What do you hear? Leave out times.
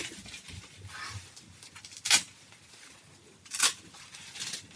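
Clothing being handled as a black costume jacket and its collar piece are put on and adjusted: soft rustling and rubbing of fabric, with a few short sharp clicks or snaps.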